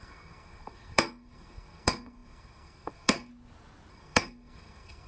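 A small nail set struck with a mallet to punch tiny round impressions into carved oak: five sharp blows about a second apart, each with a short ring.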